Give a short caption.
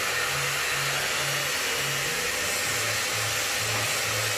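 Electric hair clippers running with a steady whirr during a buzzcut.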